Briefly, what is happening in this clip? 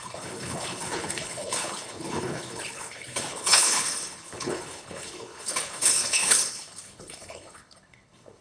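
Dishes being washed in a stainless steel kitchen sink under a running tap: plates clink and clatter against the steel over the flow of water.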